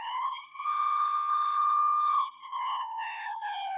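Ambulance siren wailing, loud. The pitch sweeps up quickly, holds high, slides slowly down, and starts to climb again near the end.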